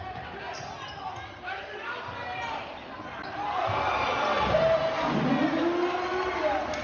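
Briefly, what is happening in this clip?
Basketball game in a school gym: a crowd chatters steadily while a basketball is dribbled on the hardwood floor.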